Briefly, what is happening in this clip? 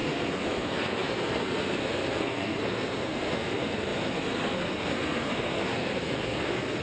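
Airborne XT Tundra ultralight trike's engine and pusher propeller running steadily through takeoff and climb, mixed with heavy wind rush on the wing-mounted microphone.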